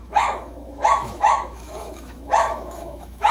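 Dogs barking repeatedly, about seven sharp barks at uneven intervals: alarm barking at someone walking past on the sidewalk.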